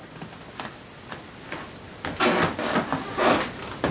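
Movement and handling noise: a few faint ticks, then soft rustling and shuffling for about a second and a half from just past halfway.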